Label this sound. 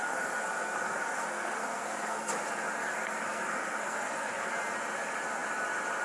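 machinery engine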